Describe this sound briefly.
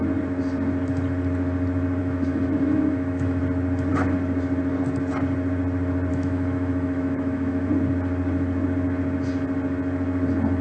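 Steady electrical hum with several even tones, the background noise of a computer recording setup, with a few faint mouse clicks scattered through it.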